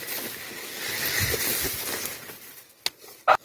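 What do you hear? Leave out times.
Grass and leaves rustling and crunching as someone pushes on foot through dense tall grass and undergrowth, with scattered clicks.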